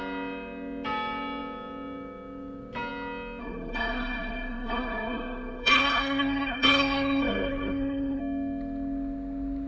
bourscheid, church, bells
At the church. The 10 o clock bells.
Bourscheid, Kirche, Glocken
Bei der Kirche. Die 10:00 Uhr-Glocken.
Bourscheid, église, cloches
À l’église. Le carillon de 10h00.
Project - Klangraum Our - topographic field recordings, sound objects and social ambiences
3 August 2011, 15:32